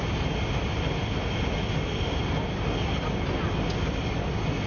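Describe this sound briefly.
Diesel locomotive idling loudly close by, a steady engine rumble.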